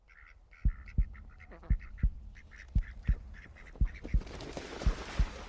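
Duck quacking in a quick series of calls over a steady low double thump that repeats about once a second, like a heartbeat. A hissing rush swells in the second half.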